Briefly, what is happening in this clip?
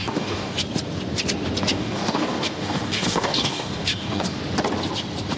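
Tennis rally on a hard court.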